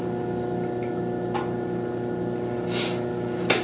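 Steady electrical hum with a couple of faint ticks.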